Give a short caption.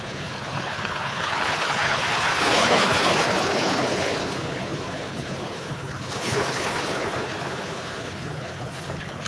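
Small waves washing onto a pebble beach.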